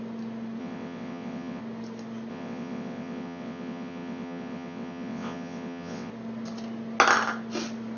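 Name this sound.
glass bowl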